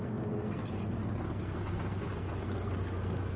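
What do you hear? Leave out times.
Ursus tractor's diesel engine running at a steady speed while driving, heard close up from the driver's seat.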